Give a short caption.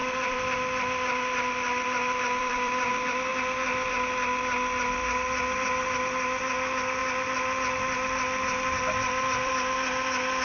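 LEGO Power Functions electric motor running continuously with a steady whine, driving a LEGO Technic chain-and-sprocket lift through plastic gears.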